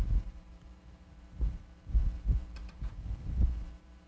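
Soft, irregular low thumps of a handheld microphone being gripped and shifted in the hand, over a faint steady electrical hum.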